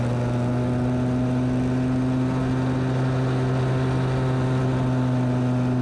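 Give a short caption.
Small Bambino go-kart engine running under throttle, heard close from the moving kart.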